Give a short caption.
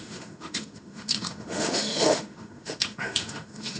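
Metal spoons and chopsticks clinking and scraping against stainless steel bowls in a run of small clicks, with short slurps of spicy jjamppong broth from a bowl lifted to the mouth.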